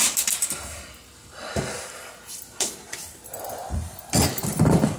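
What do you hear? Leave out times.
Scattered knocks, clatter and rustling of someone moving about and handling parts.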